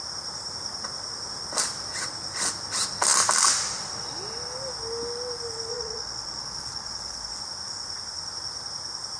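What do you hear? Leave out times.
Steady high-pitched drone of insects in the woods.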